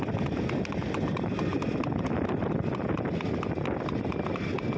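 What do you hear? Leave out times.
Horse's hoofbeats, the clip-clop of a horse going at a brisk gait along a roadside, over steady engine and wind noise from travelling alongside.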